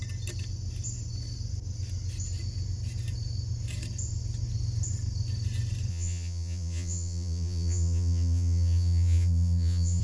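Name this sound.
insects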